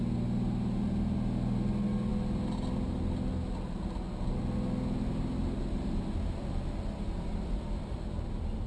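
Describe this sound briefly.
Rambler race car's engine running hard on track, heard from inside the cabin.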